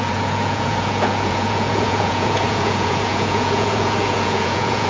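Potato and red lentil pakoras deep-frying in a pan of hot oil, a steady sizzle with a few faint pops, over a steady electrical hum.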